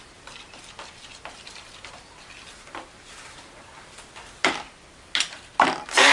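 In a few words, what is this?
stick blender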